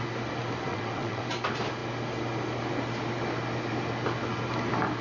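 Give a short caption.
A steady mechanical hum.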